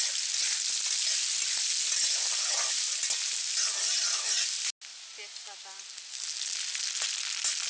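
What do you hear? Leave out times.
Sliced onions sizzling loudly in hot oil in an aluminium karahi.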